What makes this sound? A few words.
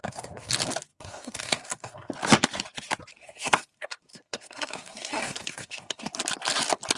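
card pack wrapper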